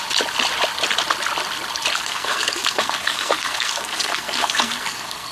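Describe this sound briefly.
A hooked grayling splashing at the river surface as it is played in on a spinning rod.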